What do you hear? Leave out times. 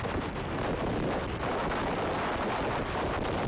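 Loud wind buffeting on the microphone over road and engine noise inside a moving car.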